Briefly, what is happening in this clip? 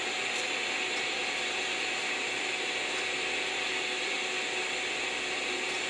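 DC TIG welding arc from a scratch-start torch run off a small stick welder, burning steadily with an even hiss and a faint hum as the cup is walked along a mild-steel joint.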